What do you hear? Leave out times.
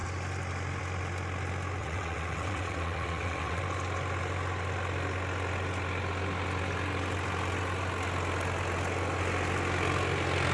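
Sonalika DI-740 III tractor's diesel engine running steadily under load while pulling a double-blade rotavator through dry soil.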